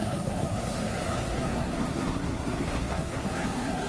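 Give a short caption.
Hexacopter's six Robbe 2216 brushless motors and propellers whining, the pitch wavering and gliding up and down as the throttle changes.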